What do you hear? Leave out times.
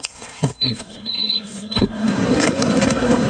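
Induction cooktop heating a stainless steel pot: a steady hum with a loud rushing hiss that cuts off suddenly. It is framed by scattered clicks and clatter of lids and containers.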